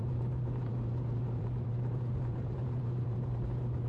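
Motorboat engine running steadily, a loud even drone that stops suddenly near the end.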